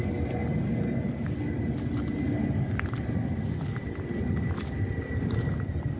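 Wind buffeting the microphone in the open: a steady low rumble with no rhythm. A faint, thin, high steady tone sounds behind it.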